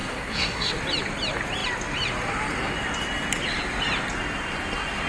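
A bird calling: a quick run of short, high chirps, about four a second for some two seconds, then a few more a little later, over faint background noise.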